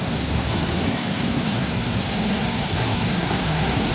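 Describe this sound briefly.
Steady outdoor ambience.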